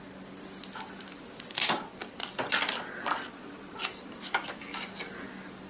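Thin plastic protective film being peeled off the back of an iPhone 5s: an irregular run of sharp crackles and clicks from about a second in, loudest around two and three seconds in, dying out after five seconds.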